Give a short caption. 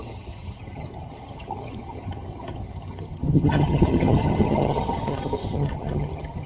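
Underwater ambience as a scuba diver breathes through a regulator.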